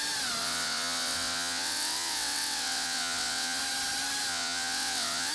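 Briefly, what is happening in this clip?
Cinewhoop FPV drone's motors and ducted propellers buzzing in flight, a steady high whine whose pitch dips and rises briefly a few times as the throttle changes.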